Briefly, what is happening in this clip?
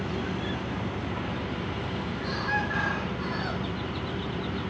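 Steady low drone of a ship's engine.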